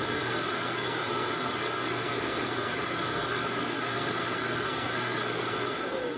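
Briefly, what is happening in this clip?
Ecovacs Deebot X1 Omni base station's auto-empty suction motor emptying the robot's dust bin: a loud, steady rush of air that starts abruptly.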